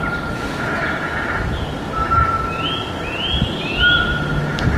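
Birds calling: three quick rising whistled notes a little past the middle, over longer held whistled tones, against a steady background hiss.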